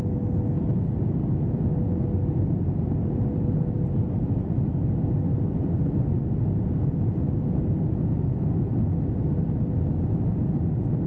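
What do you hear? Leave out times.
Steady cabin noise inside an Airbus A321 with CFM56 engines: a loud, even roar of engines and airflow, with a faint steady hum throughout.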